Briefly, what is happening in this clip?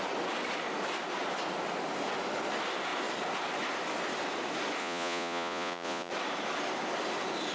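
New York City subway train pulling into an underground station, its cars rolling past along the platform. The rolling noise is steady and loud, broken by irregular clicks of the wheels over the rail joints.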